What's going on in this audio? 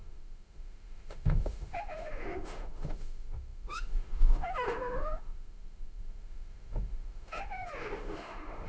door open close
slightly squeaky door being opened and closed
click, close, closing, clunk, creak, door, doors, handle, open, opening, shut, slam, soft, squeaky, wood, wooden